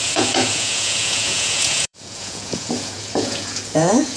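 A stir-fry of shelled clams and tofu sizzling in a nonstick pan while a spatula stirs it, with two sharp spatula knocks against the pan about half a second in. The sound cuts off abruptly about two seconds in, then comes back as quieter stirring with a few light taps.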